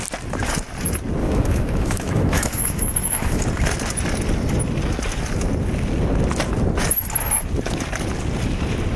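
Mountain bike riding down a dirt singletrack, recorded on a phone: a steady rush of wind on the microphone and tyre noise, with frequent clattering and knocks from the bike over bumps.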